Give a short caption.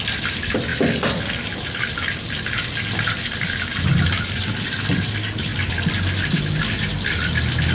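Commercial gas wok burner running with a steady hiss and an uneven low rumble.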